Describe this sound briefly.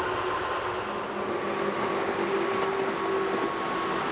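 Tobu Tojo Line electric commuter train running on the rails: a steady rumble with held whining tones over it.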